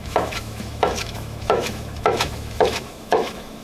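Large kitchen knife chopping slow-roasted pork on a cutting board: about seven even, sharp strokes of the blade hitting the board, roughly one every half second or so.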